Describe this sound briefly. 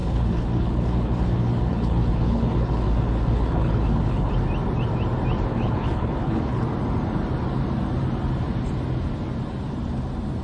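Car cabin noise: engine and tyre rumble.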